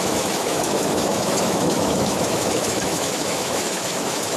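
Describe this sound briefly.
Heavy rain pouring steadily onto flooded paving.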